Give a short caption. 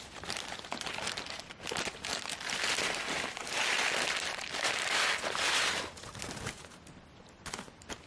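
A clear zip-lock plastic bag and a packet of rolled oats crinkling and rustling as they are handled and the oats are moved from the torn packet into the zip-lock bag.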